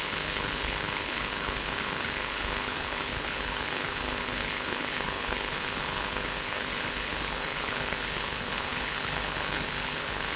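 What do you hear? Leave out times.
Steady hiss and electrical hum with many fixed tones, unchanging throughout, with no speech or other events.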